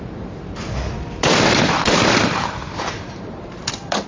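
Two shotgun shots about half a second apart, as in a skeet double, each a sharp crack followed by ringing echo. Two short sharp clicks follow near the end.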